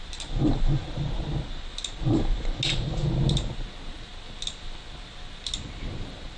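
Computer mouse button clicks: about half a dozen short, sharp single clicks at uneven intervals, the loudest about three seconds in.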